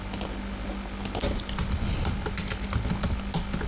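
Computer keyboard typing: irregular separate keystrokes over a steady low hum.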